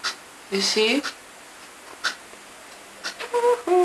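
A few faint crackles and scratches of dyed paper being handled and peeled off a baking tray, with a woman's short wordless 'ooh' sounds about a second in and again near the end.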